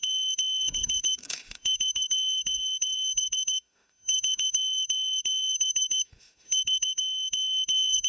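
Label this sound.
drone beeper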